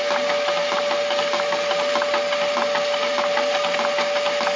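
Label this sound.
spray can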